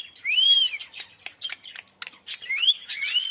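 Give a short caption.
Cockatiel giving several whistled calls that rise and fall in pitch, with quick chirps and clicks between them.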